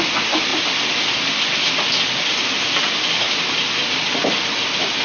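Pork belly and sausages sizzling steadily on a tabletop grill pan: an even hiss of frying fat.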